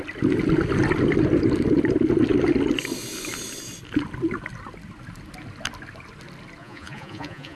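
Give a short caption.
Scuba regulator breathing underwater.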